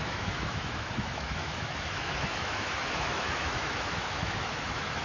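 Small waves lapping and washing onto a pebbly shore, with wind rumbling on the microphone.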